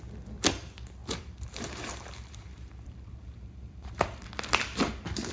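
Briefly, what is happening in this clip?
Hands squeezing, stretching and folding a glossy, glitter- and bead-filled slime: a run of irregular sticky crackles and pops, with a couple of brief lulls.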